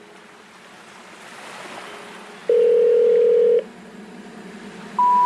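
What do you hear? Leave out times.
Telephone line tones.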